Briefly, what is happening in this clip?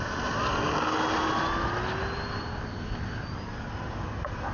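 Electric motor and propeller of a Parkzone Spitfire RC plane, heard from on board while it taxis. Its thin whine glides up and down in pitch with the throttle.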